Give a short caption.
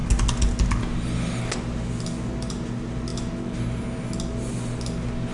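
Scattered clicks and taps of a computer mouse and keyboard.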